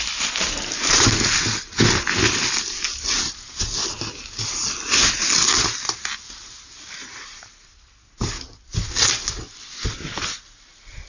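Plastic wrapping film being pulled and torn off a cardboard box, crinkling and tearing in irregular bursts, loudest about a second in and near the middle, with a short pause about two-thirds through.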